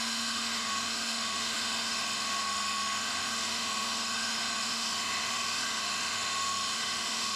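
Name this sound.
lathe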